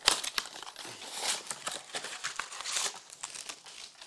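Trading card packaging being handled and opened: plastic and foil wrappers crinkling and tearing in a dense run of crackles. The sharpest crackle comes about a quarter second in.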